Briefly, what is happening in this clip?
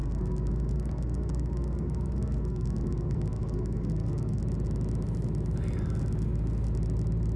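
Car driving steadily at highway speed, heard from inside the cabin: a constant low road-and-engine rumble with a steady hum.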